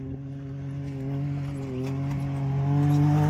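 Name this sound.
truck engine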